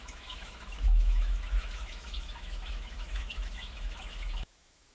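Aquarium water trickling and dripping, with scattered small ticks. A low thump comes about a second in, and the sound cuts off suddenly near the end.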